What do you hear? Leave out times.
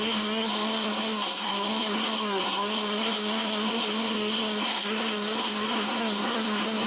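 1600-watt electric blender with a stainless steel jar running at a steady speed, grinding turmeric.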